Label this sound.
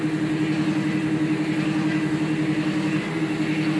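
stepper motor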